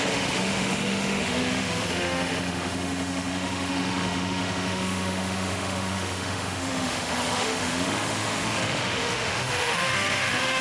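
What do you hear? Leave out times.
Engines of classic and muscle cars running as the cars cruise slowly past one after another, their pitch rising and falling as they pass and rev.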